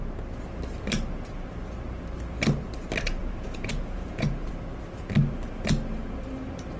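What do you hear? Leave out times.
Trading cards being handled and flipped through.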